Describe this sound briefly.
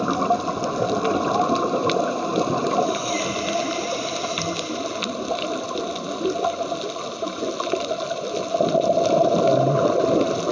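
Scuba diver breathing through a regulator, heard underwater. Each exhale is a rushing, gurgling burst of bubbles, and a higher hiss comes with each inhale, a few slow breaths in all, with faint scattered clicks in between.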